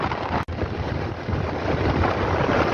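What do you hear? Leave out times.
Wind rushing over the microphone of a moving motorcycle, a steady rumbling noise.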